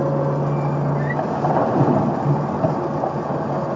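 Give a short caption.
Compact track loader's diesel engine running steadily, heard from inside the operator's cab.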